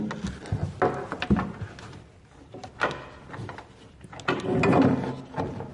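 Plastic corrugated split-loom tubing and a wiring connector being handled and pushed into place under a pickup's bed rail: scattered rustles and scrapes with a few knocks, and one sharp click about two and a half seconds in.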